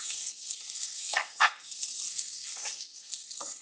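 Onion-tomato masala sizzling in oil in a pan as a spatula stirs it, with a few quick scraping strokes of the spatula against the pan.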